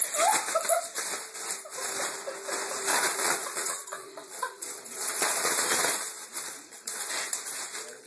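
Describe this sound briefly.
A foil balloon crinkling and rustling in irregular bursts as a small dog bites and shoves it, with the dog's claws clicking and scuffling on a vinyl floor.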